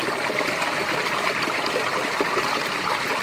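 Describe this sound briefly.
Small natural waterfall: water pouring over rocks in a steady, unbroken splashing rush, with little deep rumble.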